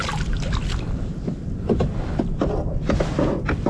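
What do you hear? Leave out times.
Water slapping against a plastic sit-on-top kayak hull under a steady wind-and-water rumble.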